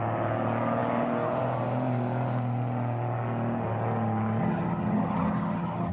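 Dual-rear-wheel pickup truck engine running hard at steady high revs under load while it pulls a sled down a dirt pulling track.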